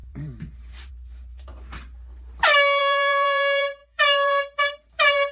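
Air horn blasting: one long blast starting a little under three seconds in, then four short blasts in quick succession.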